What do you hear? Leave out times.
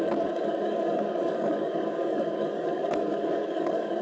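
Onewheel XR electric board rolling over asphalt, heard up close from the board: a steady rolling noise with a faint, even whine, broken by a few sharp knocks.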